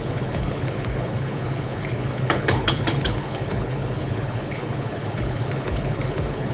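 Chicken and carrots simmering in sauce in a non-stick frying pan, a steady bubbling hiss over a low hum, as a wooden spatula stirs. About two to three seconds in, the spatula knocks against the pan in a quick run of clicks.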